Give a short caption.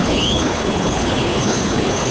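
Birds singing and calling over a steady, even background hum.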